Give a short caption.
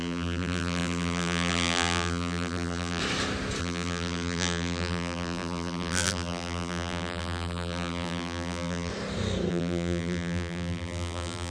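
A steady engine drone with a low hum.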